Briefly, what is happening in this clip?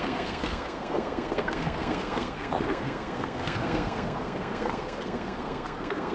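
River water rushing over a small drop in the riverbed: a steady wash broken by many short splashes.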